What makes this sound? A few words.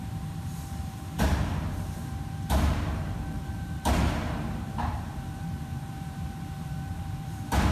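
knocks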